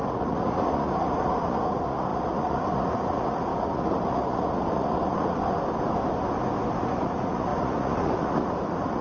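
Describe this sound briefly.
Nanjing Metro airport express train running at speed on an elevated track, heard from inside the car: a steady, even running noise of wheels on rail.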